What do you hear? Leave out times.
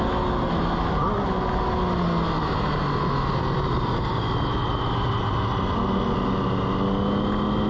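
Sport motorcycle engine heard onboard at track speed: its pitch falls.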